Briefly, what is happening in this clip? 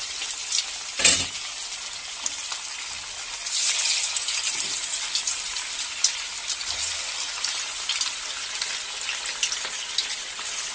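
Marinated chicken pieces deep-frying in hot oil in a steel pan.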